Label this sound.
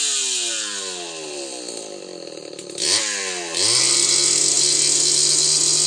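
chainsaw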